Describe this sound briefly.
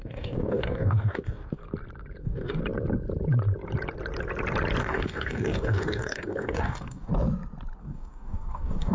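Underwater ambience heard through a diving camera's housing: water gurgling and sloshing over a low rumble, with irregular knocks and clicks from the spearfisher's movements and gear.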